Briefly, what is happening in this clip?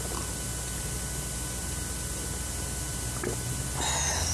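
Water gulped from a glass mug.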